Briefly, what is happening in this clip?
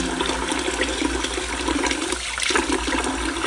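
Tap water pouring steadily into a glass bowl of rinsed basmati rice, filling it to submerge the grains for soaking.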